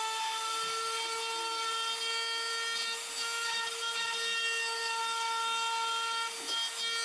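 Handheld rotary tool running at high speed in a homemade carving machine, its bit routing a relief pattern into a wooden board: a steady high whine over the rasp of the cutter in the wood. The whine dips briefly about six and a half seconds in.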